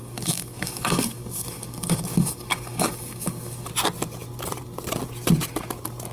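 Irregular sharp clicks and light rustling of small plastic packaging being opened by hand.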